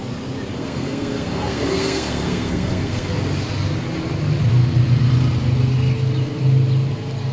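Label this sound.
vehicle engine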